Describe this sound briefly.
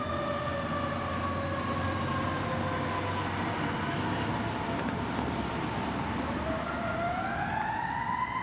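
Fire ladder truck's siren.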